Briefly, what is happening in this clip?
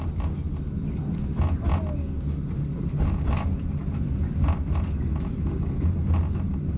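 Passenger train running on the track, heard from inside the carriage: a steady low rumble with scattered sharp clicks and knocks.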